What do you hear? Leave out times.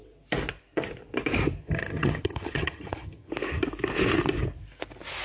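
Handling of a glass blender jug and kitchen utensils: scattered clicks and knocks.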